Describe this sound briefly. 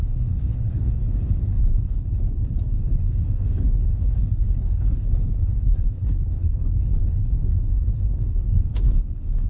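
Road noise inside a car driving on a rain-soaked road: a steady low rumble of engine and wet tyres, with scattered short clicks from rain and the windscreen wipers.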